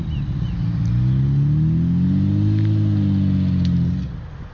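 Nissan Skyline R32 GT-R's straight-six engine revving as the car pulls away. Its note rises for about three seconds, then falls and fades about four seconds in.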